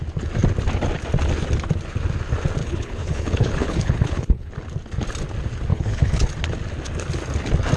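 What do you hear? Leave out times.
2015 Cannondale Jekyll 4 mountain bike riding down a rocky dirt singletrack: tyres crunching and the bike rattling and clattering over the bumps in quick, irregular knocks. Wind buffets the chest-mounted camera's microphone throughout.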